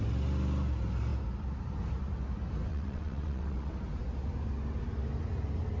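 1967 Plymouth Barracuda's 340 four-barrel V8 with headers, heard from inside the cabin while driving. It swells briefly under throttle about half a second in, then cruises steadily, and cuts off suddenly near the end.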